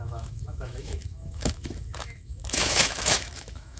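Plastic-wrapped extension cord being handled: faint crinkling and clicks, with a louder rustle about three seconds in.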